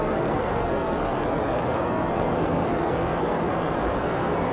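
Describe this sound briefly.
Radio-controlled Piper L-4 scale model plane in flight, heard from on board: a steady motor-and-propeller drone with one held tone, under loud wind rush on the microphone.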